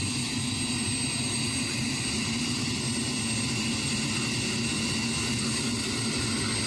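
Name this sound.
helicopter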